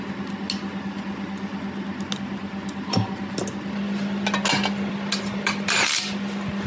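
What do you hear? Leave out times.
Rubber mallet tapping the cooling fan onto the rear shaft of a three-phase electric motor: a few separate knocks.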